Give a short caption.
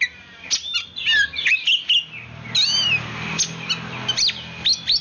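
Male Oriental magpie-robin singing almost without pause: a fast, varied run of whistles, chirps and harsh squawking notes, its full repertoire.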